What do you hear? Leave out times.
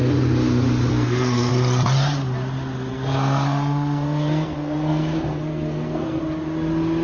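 Rokkiralli race car engines running hard.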